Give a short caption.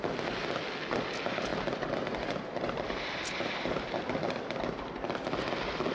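Aerial fireworks display: a dense, continuous barrage of shell bursts, popping and crackling, with many sharp reports and no pause.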